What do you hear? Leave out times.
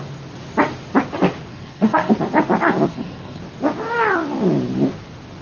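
Cats crying while wrestling: a run of short sharp cries and scuffling.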